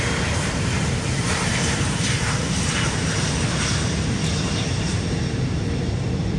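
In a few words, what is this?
jet aircraft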